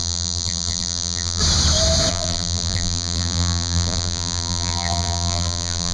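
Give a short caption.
Chickens clucking faintly now and then, over a steady high hiss.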